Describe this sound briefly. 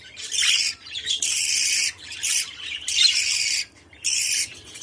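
Budgerigar chick begging while being fed by a parent at the nest-box entrance: rapid, high, raspy calls in continuous bursts broken by short pauses.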